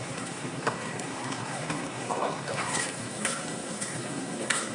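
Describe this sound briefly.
Food sizzling steadily on a steel flat-top griddle.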